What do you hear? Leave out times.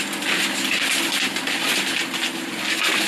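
Paper pinwheels crinkling and rustling as they are folded and handled, with many quick sharp crackles, over a steady low hum.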